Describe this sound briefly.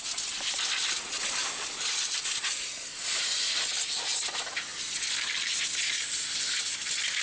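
Pressure-washer spray hissing against a scooter's plastic body panels and floorboard, over a low steady hum.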